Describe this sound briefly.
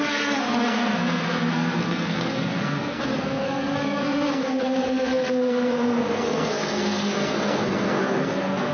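Vanwall Vandervell 680 hypercar's naturally aspirated Gibson 4.5-litre V8 at racing speed, its note climbing and dropping in steps through gear changes as it brakes and accelerates.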